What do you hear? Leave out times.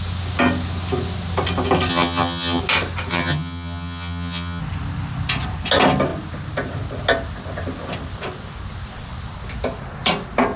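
Metal tools and clamps being handled and gathered up.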